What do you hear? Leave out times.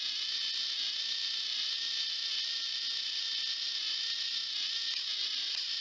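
Two battery-powered toy train engines' small electric motors and plastic gearboxes whirring steadily as they push against each other buffer to buffer on plastic track.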